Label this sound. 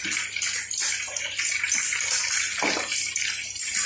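frying oil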